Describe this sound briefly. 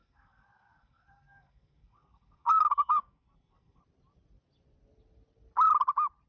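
Zebra dove (perkutut) cooing.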